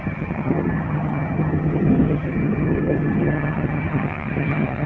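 Jet engines of a Boeing 787-9 Dreamliner, its Rolls-Royce Trent 1000 turbofans, on landing approach overhead. A steady rushing jet noise with a faint high whine.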